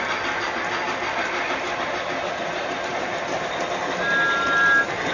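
Large-scale model train wheels rattling steadily over the track. About four seconds in, a sound-equipped model locomotive's whistle gives a short toot and then, after a brief gap, a longer one.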